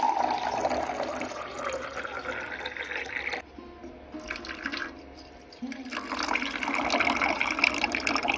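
Water poured in a stream into a small copper pot, its pitch rising as the pot fills. After a pause of about two seconds, milk is poured into a second, smaller copper pot, its pitch also rising as it fills.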